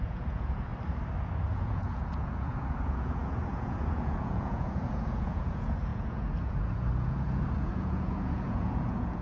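Road traffic passing over a railroad crossing: car tyre and engine noise, swelling as a car drives by about halfway through, over a steady low rumble.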